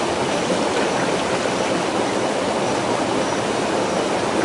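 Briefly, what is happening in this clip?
Rushing water of a rocky stream cascading over boulders, a steady rush.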